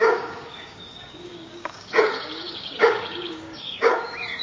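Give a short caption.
Dogs barking and yipping in play.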